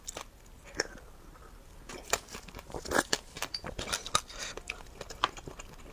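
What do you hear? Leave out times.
A person eating close to a microphone: bites and chewing, with many irregular sharp crunches.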